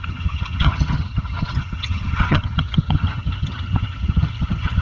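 Steady low rumble of wind and water around a boat at sea, broken by a few sharp knocks, the loudest about half a second in and just before two and a half seconds in, with lighter ticks after them.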